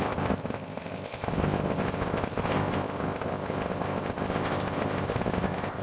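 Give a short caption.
Motorcycle riding along, engine running under wind noise buffeting the microphone.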